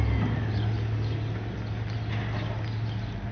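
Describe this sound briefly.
Automated side-loader garbage truck at work: the diesel engine runs with a high hydraulic whine as the arm lifts and empties a recycling cart.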